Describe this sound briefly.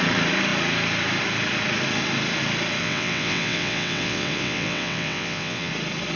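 Two riding lawn mowers' small engines running as they drive off together, the sound fading steadily as they move away.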